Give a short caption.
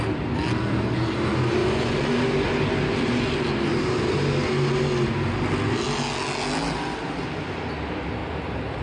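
Monster truck supercharged V8 engine running hard and revving, its pitch rising and falling.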